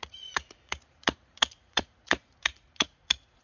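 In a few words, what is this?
hatchet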